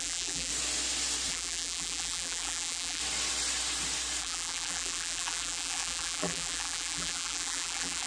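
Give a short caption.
A red onion-and-berbere paste frying in a nonstick pan with a steady sizzle.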